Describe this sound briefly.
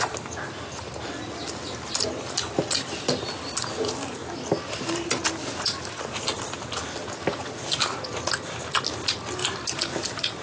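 Two people eating fried rice and chilli chicken with their hands.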